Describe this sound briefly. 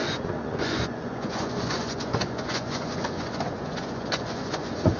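Plastic sheeting rustling and crinkling in a string of short rasps as a foam mold is stripped by hand, over a steady background hum.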